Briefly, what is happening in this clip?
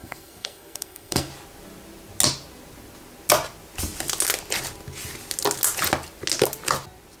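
Thick, stretchy school-glue slime with snow powder being poked and folded by hand.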